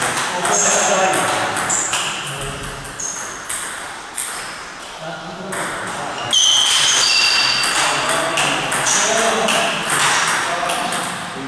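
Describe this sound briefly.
A table tennis rally: the ball clicking off the paddles and bouncing on the table in quick alternation, broken by short pauses between rallies. Voices of other people in the hall run underneath.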